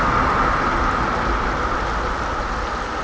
Mont-Saint-Guibert, Belgique - The river Orne
Recording of the river Orne, in a pastoral scenery.
in front of me, a nutria is swimming and after, eating on the bank. A train to Namur is passing by.
Mont-Saint-Guibert, Belgium, 10 April 2016, ~14:00